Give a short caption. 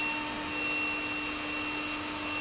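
Centrifugal combustion-air blower of a tundish preheater running with a steady whine: a loud, even rush of air carrying several steady tones, the highest one strongest.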